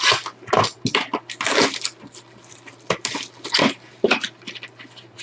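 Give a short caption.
Trading-card box and packs being torn open by hand and the cards and hard plastic card holders handled: irregular crinkling, tearing and clicks. A faint steady low hum runs underneath.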